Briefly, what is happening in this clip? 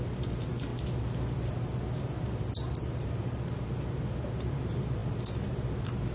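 Scattered small clicks and taps of 3D-printed plastic parts and a precision screwdriver being handled while tiny screws are fitted, over a faint steady low hum.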